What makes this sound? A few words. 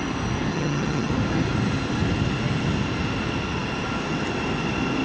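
train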